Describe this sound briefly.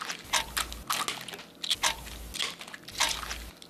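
Kitchen food-preparation sounds while making a pie.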